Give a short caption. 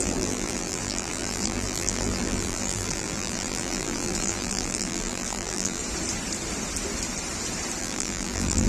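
Heavy rain falling steadily on leaves, a plant pot and wet paving, with thunder rumbling.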